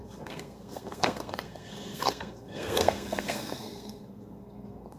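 MRE ration pouches and packaging rustling and crinkling as they are handled and pulled out, with a string of sharp crackles that thicken about three seconds in and stop about a second later.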